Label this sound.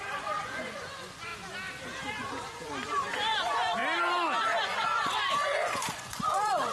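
voices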